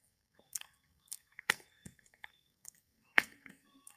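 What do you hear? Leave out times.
Java macaque grooming a person's hair right at the microphone: a scatter of quiet, short, sharp clicks and crackles.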